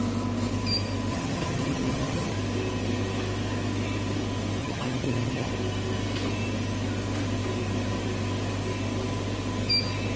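Cornley K-Lite 3 electrolyte analyzer giving two short high beeps, one about half a second in and one near the end as its K, Na and Cl results come up. Under them runs a steady low hum.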